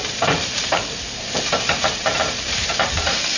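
Sliced peppers and onions sizzling in hot olive oil over high heat in a stainless steel skillet. A utensil stirs them, scraping and knocking against the pan now and then, most sharply about half a second in.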